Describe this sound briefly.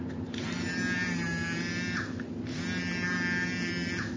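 Battery face massager's small electric motor buzzing, running off 5 V USB power in place of its two batteries, which makes it run faster.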